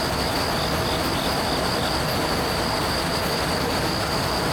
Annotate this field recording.
Stream sound, Insects sounds, Zoom H2n MS+XY